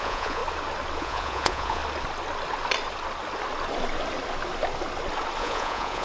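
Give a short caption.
Fast-flowing stream rushing steadily over rocks, with a few light clicks scattered through it.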